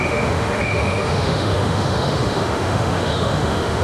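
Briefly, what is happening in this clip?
Steady rushing of a waterfall.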